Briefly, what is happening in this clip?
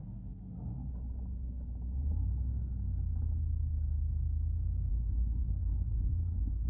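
Toyota LandCruiser 100 series V8 engine pulling the four-wheel drive up a rutted dirt hill.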